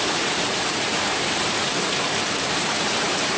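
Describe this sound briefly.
Heavy rain and rushing water, a steady dense hiss.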